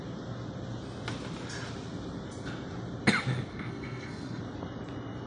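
Restaurant dining-room background noise: a steady low hum with a few faint clicks, and one short, loud, sharp sound about three seconds in.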